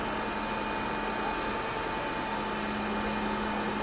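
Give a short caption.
A fire engine's aerial-ladder unit running steadily, its engine and hydraulics humming with a constant tone while the articulated 32 m turntable ladder is extended and moved.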